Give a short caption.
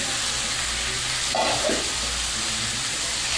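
Food frying in oil in a metal kadai: a steady sizzle with small spatula scrapes and clicks.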